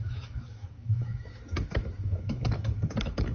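Computer keyboard typing: scattered keystrokes with a quicker run about two and a half seconds in, over a steady low hum.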